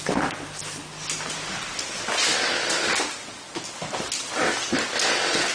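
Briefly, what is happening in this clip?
Shih tzu puppy making small sounds while chewing and tugging at a sock on a hardwood floor, in irregular spells.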